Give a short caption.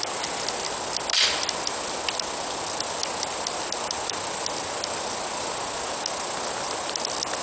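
Footsteps on gravel and dry leaf litter: faint, irregular small crunches and ticks over a steady low hiss.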